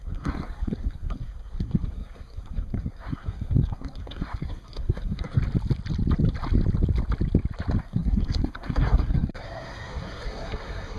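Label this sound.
leaf blower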